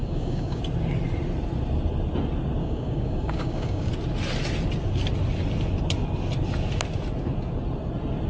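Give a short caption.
City street traffic: a steady low rumble of idling and passing vehicles.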